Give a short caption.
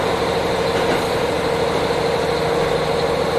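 Diesel engine of a KiHa 40 railcar running steadily, heard from inside the passenger car, with an even hum and a steady whine that stay level throughout.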